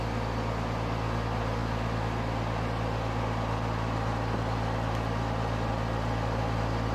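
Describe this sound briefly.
Aire-Flo heat pump outdoor unit running in cooling mode: a steady low hum with the rush of its condenser fan, shifting somewhat in level and tone.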